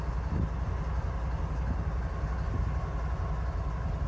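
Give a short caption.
Union Pacific diesel-electric locomotives idling with a steady low rumble.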